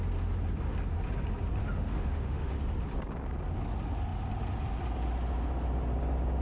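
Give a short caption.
VW Baja Bug with a 1968cc air-cooled flat-four stroker engine on dual carburetors, driving, heard from inside the cabin: a steady low engine drone mixed with road noise.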